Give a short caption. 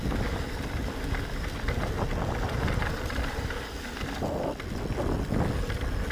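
Mountain bike descending a dirt trail at speed: wind buffeting the camera microphone over the rush of tyres on dirt and the bike rattling, with a few short squeaks.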